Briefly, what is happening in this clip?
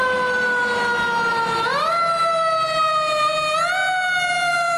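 Fire engine siren over street traffic noise.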